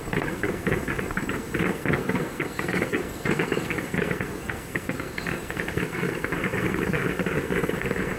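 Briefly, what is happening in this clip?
A dense barrage of distant fireworks bursts.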